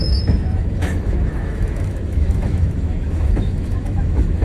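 Loaded freight train of open box wagons rolling past close by: a steady low rumble of steel wheels on rail, with occasional sharp clicks.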